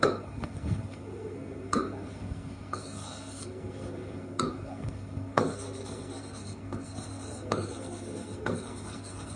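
Marker pen writing on a whiteboard: short scratchy strokes with a few small taps as the tip meets the board.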